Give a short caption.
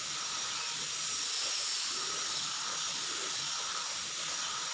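Handheld electric sander with a round sanding pad, sanding the face of a wooden raised-panel cabinet door.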